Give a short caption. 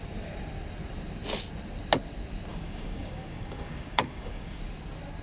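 Sharp, separate plastic clicks, about six of them spread unevenly, as a plastic trim pry tool works along the dashboard top cover of a Mercedes-Benz W213 E-Class to release its clips. A low, steady hum runs underneath.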